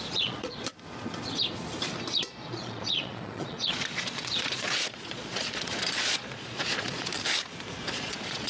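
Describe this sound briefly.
Newspaper and paper scraps being torn and handled by a gloved hand and dropped over food scraps in a worm compost bin.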